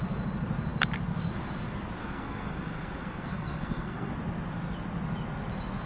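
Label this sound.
bird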